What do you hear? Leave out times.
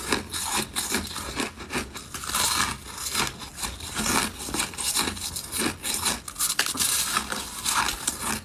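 Close-miked crunching of a packed block of shaved ice being bitten and chewed: a dense, continuous crackle of many small crunches.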